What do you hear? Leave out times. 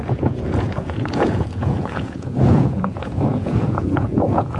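A buffalo sniffing and eating in tall grass.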